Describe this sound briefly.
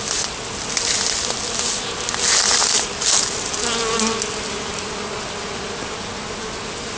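Bees buzzing steadily as they work raspberry blossoms, pollinating the flowers.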